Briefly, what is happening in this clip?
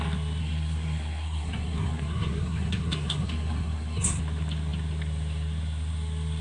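Hitachi mini excavator's diesel engine running steadily as it works, with scattered light knocks and clanks from the digging.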